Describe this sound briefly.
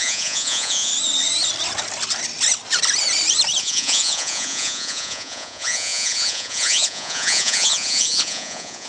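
Radio-controlled off-road trucks racing on a dirt track, their motors whining high and gliding up and down in pitch as they accelerate and slow through the corners, several overlapping at once.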